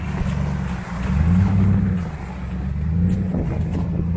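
Chevrolet pickup truck's engine rumbling as it crawls through mud, swelling and easing off as the throttle is worked, loudest about one and a half seconds in.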